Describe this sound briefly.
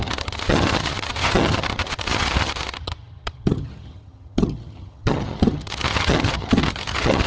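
Consumer aerial firework cake firing: a rapid run of sharp shots and bursts with dense crackling between them, in three volleys separated by two brief lulls.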